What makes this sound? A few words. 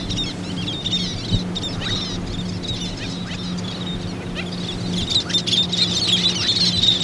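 birds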